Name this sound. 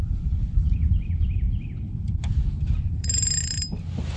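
wind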